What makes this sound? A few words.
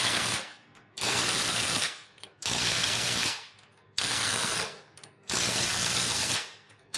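impact wrench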